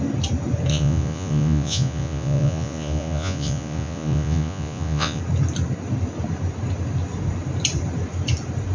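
Close-up eating sounds of soft, overripe mango: wet, squishy chewing and mouth noises, with sharp clinks of a metal fork against a ceramic plate about once a second.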